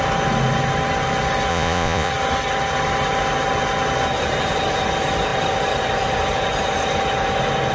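Metal lathe running steadily while turning a steel part, its drive giving a constant whine over a low rumble.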